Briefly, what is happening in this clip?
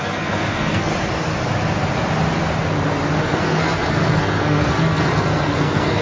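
Diesel engine of a loaded Volvo A25G articulated dump truck running as it pulls away.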